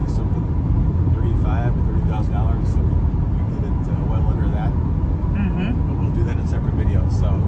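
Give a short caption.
Steady low rumble of road and engine noise inside a moving car's cabin at highway speed, with a few bits of quiet talk over it.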